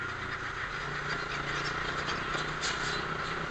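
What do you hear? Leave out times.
Suzuki Raider 150 motorcycle's single-cylinder four-stroke engine running while riding in traffic.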